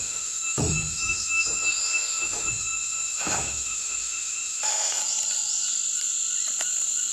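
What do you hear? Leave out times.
Steady insect chirring in several high, level pitches, cicada- or cricket-like.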